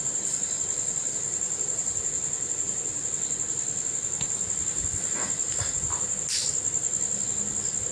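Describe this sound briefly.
Steady, high-pitched trilling of insects.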